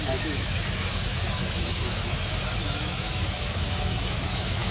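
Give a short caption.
Steady outdoor forest noise with a low rumble like wind on the microphone, unchanging throughout.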